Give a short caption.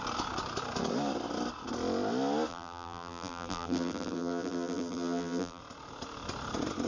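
KTM 300XC's two-stroke single-cylinder engine revving up and down over and over while riding, its pitch rising and falling with the throttle. The sound dips briefly a few times.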